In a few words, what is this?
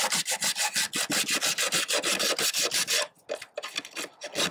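sandpaper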